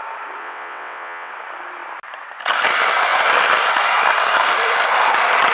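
A quiet stretch with faint room hum. About two and a half seconds in, a battery-powered Plarail toy train's motor and wheels start a loud, dense crackling rattle on the plastic track, heard from a camera riding on the train.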